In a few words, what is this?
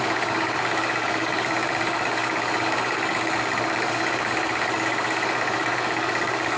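film projector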